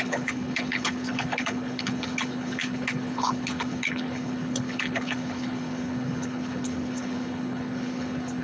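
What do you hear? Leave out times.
Computer keyboard being typed on in short, irregular runs of keystrokes.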